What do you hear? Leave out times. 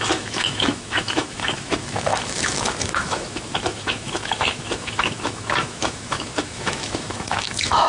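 Close-miked eating of spicy seafood instant noodles: wet chewing and crunching with a steady patter of small mouth clicks. Loud noodle slurps break in.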